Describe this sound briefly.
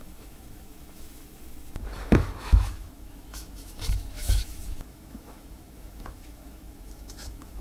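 Hands handling a cardboard iPhone box: rubbing and scraping of the paperboard as the tight lid is worked off, with soft knocks.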